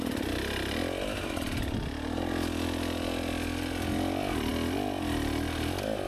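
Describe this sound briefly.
KTM EXC 300 TBI's single-cylinder two-stroke engine under the rider's throttle, its pitch rising and falling over and over as the bike is worked slowly over rough ground.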